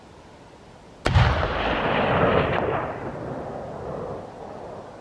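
A single hunting-rifle shot about one and a half seconds in, its report rolling and echoing around the mountain slopes and fading over about four seconds, with a fainter crack about a second and a half after the shot.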